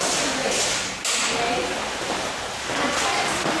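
A single sharp click of a wall light switch being flicked on, about a second in, over quiet room noise.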